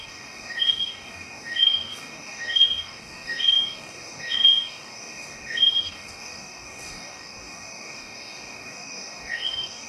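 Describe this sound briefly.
Night animal calls.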